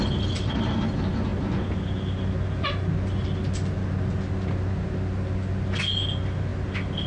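Small collar bells on the cats jingling briefly a few times as they move, the clearest about five and a half seconds in, over a steady low hum.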